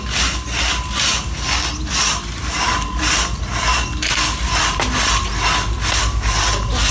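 Bamboo pole scraping and shaking through the leafy branches of a cashew tree in an even rhythm of about two to three strokes a second, with a few sharp snaps about halfway through.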